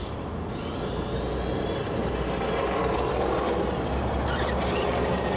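Tamiya Desert Gator RC buggy's Super Stock TZ brushed electric motor and gears whining as the car is driven. The pitch rises and falls with the throttle, and the sound grows louder toward the middle as the car comes closer.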